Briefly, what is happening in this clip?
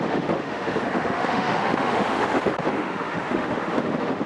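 Wind and road noise from a car travelling at speed.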